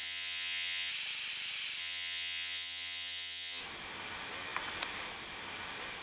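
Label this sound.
air blower, grinder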